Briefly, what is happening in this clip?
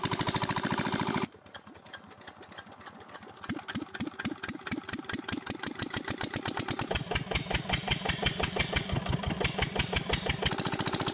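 Small homemade diesel engine.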